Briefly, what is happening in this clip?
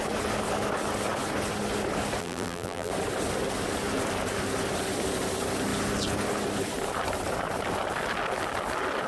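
Jet ski engine running with a steady drone, with wind buffeting the microphone and water rushing past the hull.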